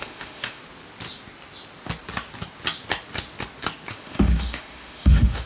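Tarot cards being shuffled by hand: a run of quick light clicks and flicks, thickest in the middle, with two dull thumps about a second apart near the end.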